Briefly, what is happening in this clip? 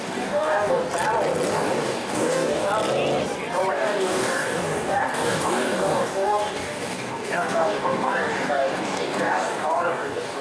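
Tour-Type Modified race cars' engines running and revving at low speed under caution just after a crash, with voices mixed in over them.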